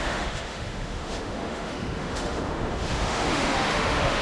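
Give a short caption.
Small sea waves breaking and washing up a sandy beach, the surf swelling louder several times and ebbing between, with wind buffeting the microphone.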